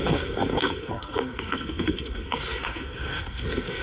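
Scattered light taps and clicks from a toddler playing with a wooden peg puzzle on carpet, with one sharper click a little under a second in.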